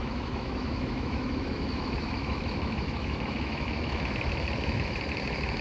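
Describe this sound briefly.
Steady city street traffic: car and truck engines running and passing.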